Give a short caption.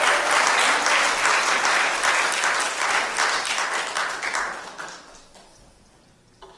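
Church congregation applauding.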